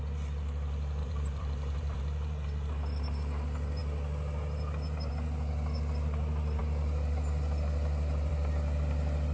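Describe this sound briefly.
Heavy diesel engine of an earthmoving machine running steadily with a deep drone.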